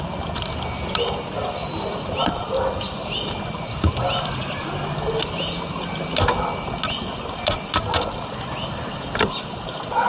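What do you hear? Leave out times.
Sharp, irregular clicks and taps of a male northern cardinal's beak cracking sunflower seeds and pecking against a plastic window feeder, close to the microphone.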